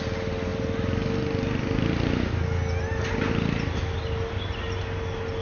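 Outdoor forest ambience: a steady low rumble and one constant humming tone, with a few faint high chirps.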